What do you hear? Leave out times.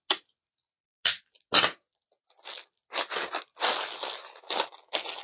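Clear cellophane gift bag crinkling as it is rolled and taped shut.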